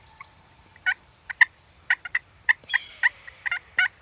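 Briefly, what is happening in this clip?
Wild turkeys calling.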